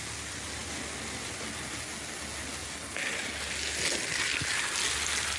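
Water spraying from a garden hose onto potted plants and mulch: a steady hiss and patter. It gets a little louder about two and a half seconds in, with a few scattered taps.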